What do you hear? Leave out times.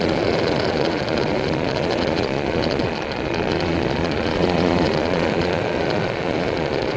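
Buell 1125R V-twin motorcycle under way, its engine running beneath a steady rush of wind and road noise.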